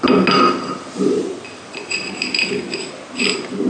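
Steel sliding handle of a restored bench vise clinking against the vise's screw head as it is fitted: two sharp ringing metal clinks at the start, then a string of lighter irregular metallic ticks.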